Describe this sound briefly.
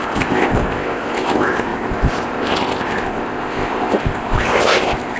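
Creek water splashing around the legs of a wader moving through a shallow stream.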